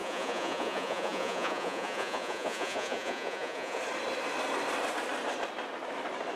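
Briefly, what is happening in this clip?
Freight cars of a long mixed freight train rolling past close by: a steady rumble of steel wheels on the rails, with rhythmic clickety-clack over the rail joints.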